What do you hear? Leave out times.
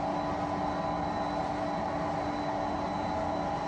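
Steady, unchanging drone of a warship's machinery heard on deck, with a constant low hum and a thin high whine.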